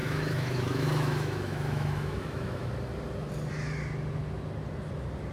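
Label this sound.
bird call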